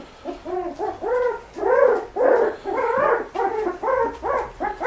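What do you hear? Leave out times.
Several young puppies yipping and whimpering in a rapid stream of short, high calls.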